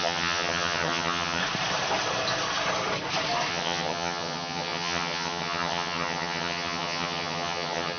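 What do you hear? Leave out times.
Kitchen tap running into a sink while dishes are washed: a steady rush of water with a few brief knocks.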